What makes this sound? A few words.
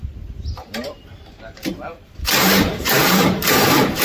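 power drill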